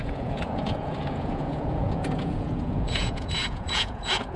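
Cordless power driver driving a screw that holds a plastic mud flap to a car body. It runs steadily at first, then gives about five short, loud bursts in quick succession near the end as the screw is snugged down tight.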